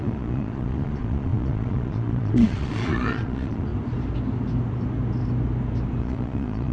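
Steady low mechanical hum, with one short, forceful breath and grunt about two seconds in from a man straining through pushups.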